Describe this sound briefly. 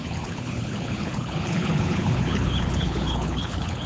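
Shallow water trickling over a wet concrete yard.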